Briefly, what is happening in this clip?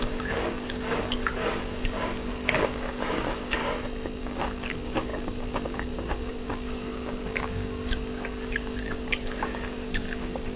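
Close-up crunching and chewing of crisp papad, bitten off by hand.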